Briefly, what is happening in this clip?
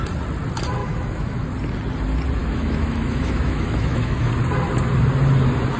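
Street traffic: a steady low rumble of car engines and tyres.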